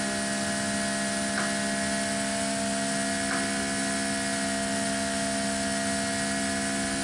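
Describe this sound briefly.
Steady electrical hum made of several steady tones, with a few faint clicks scattered through it.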